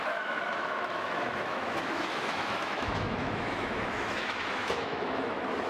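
Ice hockey play in an indoor rink: a steady noisy din of skates on ice, with sharp clacks of sticks and puck twice. A low booming rumble about two and a half seconds in, as the boards are hit.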